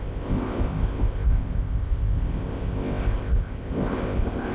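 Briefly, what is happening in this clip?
Jaguar XK8's 4.0-litre V8 revved up and back down several times.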